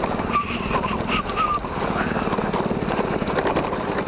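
Riding noise from a Tunwal Elektrika e-bike on a rough, potholed road: wind rushing over the microphone with a dense, rapid rattle from the bike's body parts as it jolts over the bumps.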